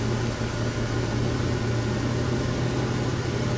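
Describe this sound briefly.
2003 Pontiac Grand Am GT's 3.4-litre V6 idling steadily, heard from inside the cabin as a low, even hum with a light hiss. The engine is running with a faulty heated oxygen sensor (bad heater circuit) that makes it run progressively worse.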